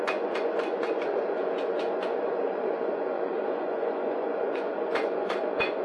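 Hand hammer striking a red-hot steel scythe blade on an anvil: a quick run of about nine blows in the first two and a half seconds and about five more near the end, over a steady rushing noise.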